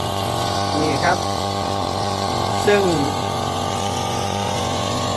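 Motorized crop sprayer running at a steady, even hum while weed killer is sprayed from its wand onto weedy grass in a rice paddy.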